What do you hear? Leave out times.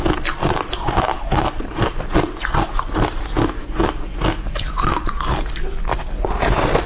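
Close-miked crunching and chewing of frozen shaved ice.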